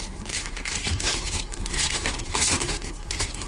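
Foil wrapper of a Pokémon Champion's Path booster pack crinkling in the hands as the pack is opened and the cards are pulled out, in irregular rustles that are loudest about two and a half seconds in.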